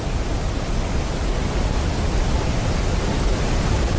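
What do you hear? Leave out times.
Wind rushing over an outdoor nest-camera microphone: a steady, loud hiss with a low rumble that slowly grows louder.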